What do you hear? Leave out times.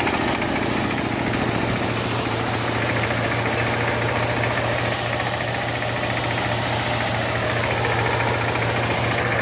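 Small single-cylinder diesel engine running steadily, driving a drum-type paddy thresher as rice stalks are fed in and threshed.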